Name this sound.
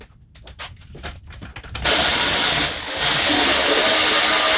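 spray can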